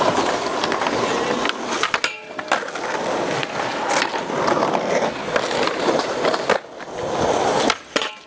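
Skateboard wheels rolling over concrete, broken by several sharp clacks of boards hitting the ground. The rolling drops out briefly and suddenly twice, about two and a half seconds in and near the end.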